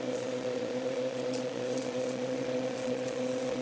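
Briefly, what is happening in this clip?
A steady mechanical hum with a constant pitch.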